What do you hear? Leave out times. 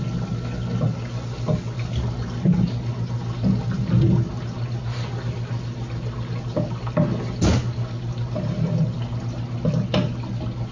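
A long knife working through a large raw fish fillet on a plastic cutting board.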